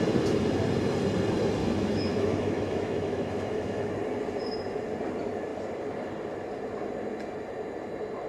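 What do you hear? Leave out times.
Freight train of loaded intermodal container wagons rolling past on the rails, a steady rumble with occasional sharp clicks from the wheels.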